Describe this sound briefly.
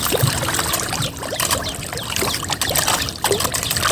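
Catfish splashing and thrashing at the pond surface as they take feed in a frenzy, a sign they are eating eagerly.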